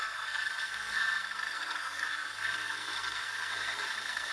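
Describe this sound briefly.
Esky Lama V4 coaxial RC helicopter with upgraded Xtreme motors flying: a steady high whine from its electric motors and rotors, held at one pitch.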